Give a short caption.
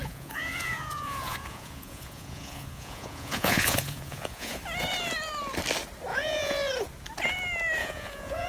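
A brown tabby cat meowing insistently.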